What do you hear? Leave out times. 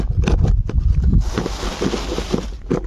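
A cat eating leftovers, its chewing making quick irregular crunching clicks over a low rumble.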